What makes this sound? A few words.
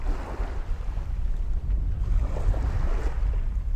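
waves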